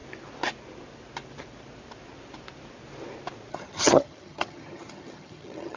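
Pokémon trading cards handled in the hand: a few faint, short rustles and flicks as one card is slid off and the next brought forward. The loudest is about four seconds in.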